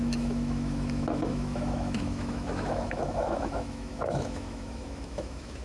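A few light clicks and taps of an opened iPhone and small tools being handled on a wooden workbench, with a soft rustle in between. A low steady hum sits under the first part.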